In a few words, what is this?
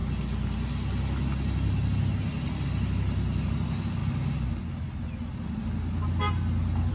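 engine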